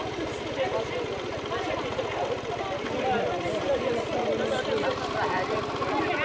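Indistinct chatter of several people talking at once in the street, over a low, steady engine hum.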